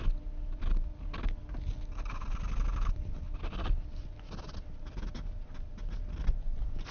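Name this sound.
pencil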